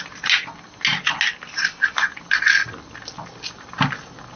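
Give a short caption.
Cooking sounds at a pot of crab stew: a run of clinks and knocks of utensils and shellfish against the pot.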